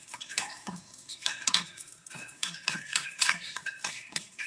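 Metal spoon stirring chicken pieces through wet batter in a ceramic bowl, clinking against the bowl's side in a quick, irregular run of taps, each with a short ring.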